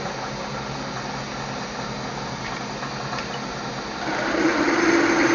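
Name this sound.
milling machine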